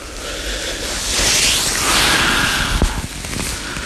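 Soft rustling handling noise that swells and fades as the phone is moved about, with one sharp tap about three seconds in.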